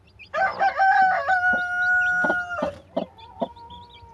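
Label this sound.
chickens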